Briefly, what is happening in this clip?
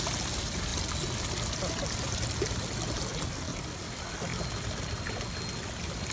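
Steady outdoor rushing noise with no distinct event.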